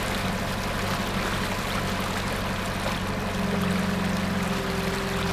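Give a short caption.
A motor boat's engine running steadily under way, with propeller wash churning and splashing in the wake.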